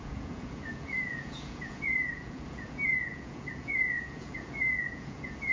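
A bird calling repeatedly: five evenly spaced calls, each a short high note followed by a longer falling whistle, over a steady low background rumble.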